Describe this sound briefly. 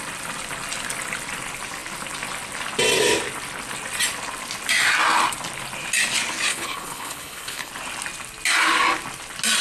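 Chicken, potatoes and carrots simmering in broth in a metal wok with a steady bubbling hiss, stirred by hand. Sharp metal-on-metal clanks and scrapes against the pan come now and then.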